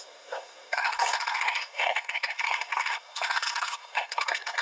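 Scissors cutting through printed fabric in quick short snips: a rapid run of crisp clicks that starts about a second in, broken by a few brief pauses.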